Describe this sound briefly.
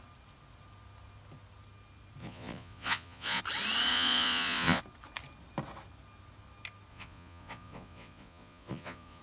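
DeWalt 20V cordless drill/driver driving screws into the armrest's plastic frame.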